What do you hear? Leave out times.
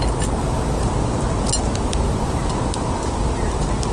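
Small bird pecking at mixed birdseed in a terracotta saucer: irregular sharp little clicks of its bill on seeds and the dish.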